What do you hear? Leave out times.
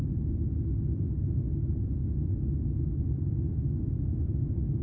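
Boeing 777-300ER's GE90 engines at takeoff thrust, heard from inside the cabin behind the wing.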